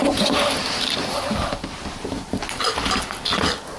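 Small plastic slime tub being twisted open by hand, its lid and sides clicking and knocking in scattered sharp ticks.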